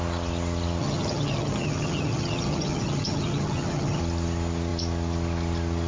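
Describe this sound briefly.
Osceola wild turkey gobbler gobbling over a steady low hum, with small birds chirping faintly and a few sharp clicks.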